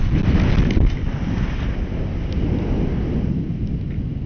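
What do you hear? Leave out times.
Wind from a paraglider's flight buffeting the microphone of a pole-mounted camera.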